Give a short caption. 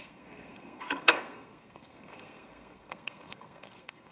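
Scattered small clicks, taps and rustles of fingers seating a laptop display cable's connector and pressing its adhesive tape down on the back of a replacement LCD panel.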